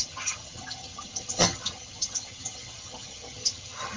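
Oil sizzling steadily as stuffed potato-dough rolls fry, with scattered small clicks and one sharper knock about one and a half seconds in.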